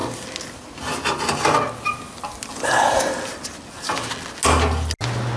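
Locking pliers working a rusted drain plug loose from the bottom of a 1969 Allis-Chalmers forklift's steel fuel tank: faint metallic scraping and creaking as the plug is turned, with one sharp metal clank near the end.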